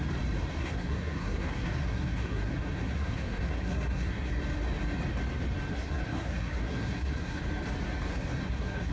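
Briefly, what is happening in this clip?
A freight train's open-top hopper cars rolling past at close range: a steady, loud rumble of steel wheels on rail with a thin steady whine over it.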